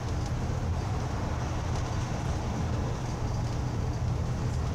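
Steady low engine drone and road rumble of a bus in motion, heard from inside the bus.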